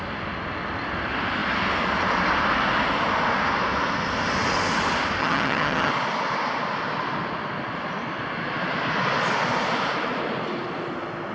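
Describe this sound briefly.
An engine running.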